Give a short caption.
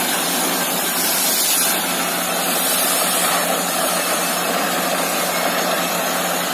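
Truck-mounted borewell drilling rig and its air compressor running steadily while drilling, the compressed air blowing water and cuttings up out of the bore casing. A loud, dense, unbroken machine noise.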